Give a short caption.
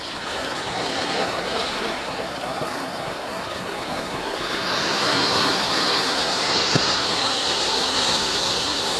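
Sea water washing and lapping against shoreline rocks, a steady rush of small waves.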